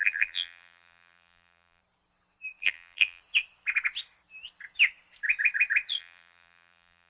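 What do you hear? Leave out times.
Bird chirping.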